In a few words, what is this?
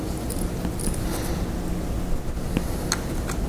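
screwdriver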